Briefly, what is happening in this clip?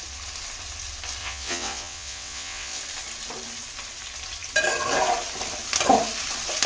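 Onions, coconut pieces and tomato sizzling in hot oil in an aluminium pot.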